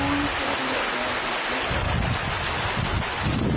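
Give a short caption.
Steady rush of a swollen creek.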